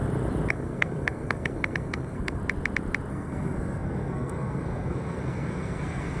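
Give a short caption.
Diesel-electric locomotive CC 201 running with a steady low rumble as it approaches.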